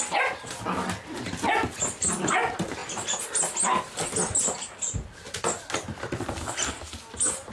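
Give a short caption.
Puppy giving short barks in play, in two bunches.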